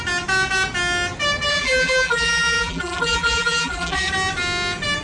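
A bus horn playing a tune: a run of stepped notes, changing pitch every fraction of a second, over low traffic rumble.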